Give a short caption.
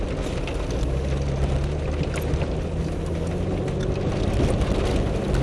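Off-road vehicle's engine running at low speed, its pitch slowly rising and falling, with knocks and rattles from the body and suspension as it crawls over a rocky dirt trail.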